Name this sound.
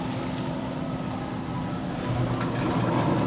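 pellet grill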